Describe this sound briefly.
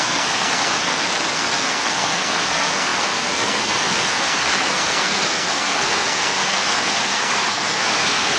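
Heavy downpour falling steadily onto the ground and onto muddy runoff water streaming across a yard: a loud, even hiss of rain.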